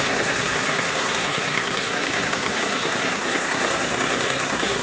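FarmTrac 35 tractor's three-cylinder diesel engine idling steadily.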